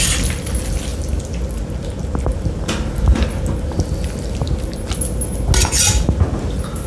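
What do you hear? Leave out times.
Knife and fork lightly clinking and scraping against a glazed ceramic serving bowl and plate while stringy pasta is lifted out and served.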